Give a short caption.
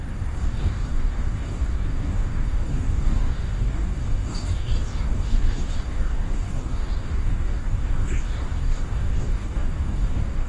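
Steady low background rumble with faint, scattered bird chirps.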